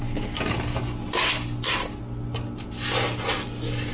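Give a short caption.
A kitchen knife chopping through bunches of green onions on a cutting board in short runs of knocks.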